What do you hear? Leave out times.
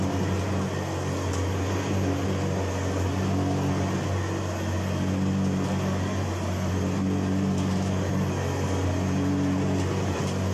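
1980 Hoover Senior Ranger U4014 upright vacuum cleaner running with a steady motor hum while it is pushed back and forth over carpet.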